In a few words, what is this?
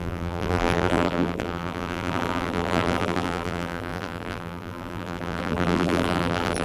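hiss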